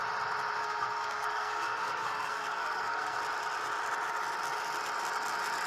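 Broadway Limited Imports N scale SD40-2 model locomotive running under heavy load, hauling 11 tank cars up a 2% grade. It gives a steady whine over the rattle of its wheels on the track.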